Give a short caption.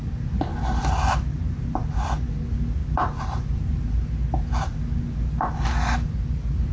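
Chalk pencil writing on a chalkboard: faint, short scratchy strokes.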